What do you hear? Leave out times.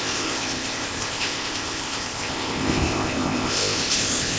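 Machinery of a short-cycle melamine laminating hot press line running.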